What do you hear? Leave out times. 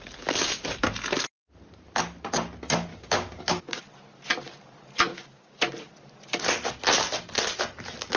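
Hands squishing and poking slime.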